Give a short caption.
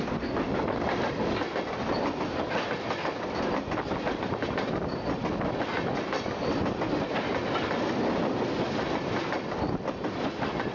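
Freight cars (tank cars and a covered hopper) rolling past at close range across a short timber railway bridge.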